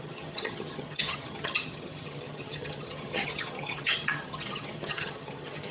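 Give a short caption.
Wet chewing and lip-smacking from someone gnawing meat off a saucy glazed barbecue rib.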